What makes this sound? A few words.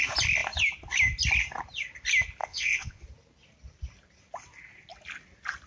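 bird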